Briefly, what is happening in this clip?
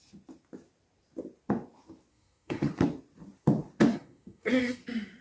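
Plastic Tupperware bowl lid being handled and pressed shut.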